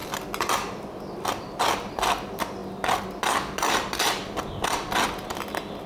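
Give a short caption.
Table knife scraping spread onto a bagel on a plate.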